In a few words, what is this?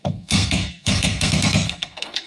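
torque wrench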